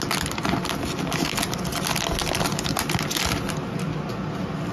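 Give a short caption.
Trading card pack wrapper crinkling and tearing as it is opened in gloved hands.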